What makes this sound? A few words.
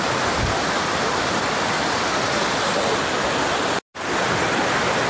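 waterfall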